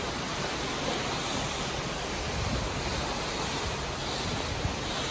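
Ocean water rushing steadily, with wind.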